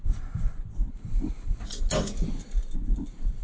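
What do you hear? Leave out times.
Scattered small metal clicks and knocks as a brass TXV and copper tubing are handled and fitted against the coil cabinet, with a low rumble underneath.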